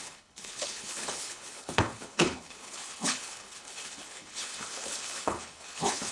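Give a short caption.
Clear plastic wrapping crinkling and rustling as it is pulled off an electric pizza oven, with many sharp crackles.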